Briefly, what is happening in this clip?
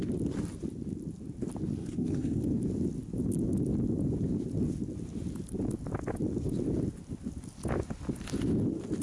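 Bicycle tyres rolling over snow: a loud, continuous low rolling noise with scattered clicks and rattles from the bike.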